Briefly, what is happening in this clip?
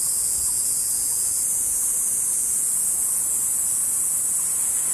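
Steady high-pitched drone of an insect chorus.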